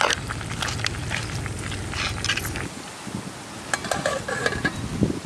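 Red plastic spatula stirring mutton pieces in an aluminium pot, with scraping and knocking against the pot. About four and a half seconds in, an aluminium lid is set on the pot with a short metallic clink and ring.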